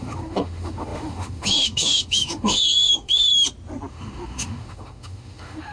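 Newborn piglets squealing while being handled: a quick run of four or five short, high-pitched squeals starting about one and a half seconds in.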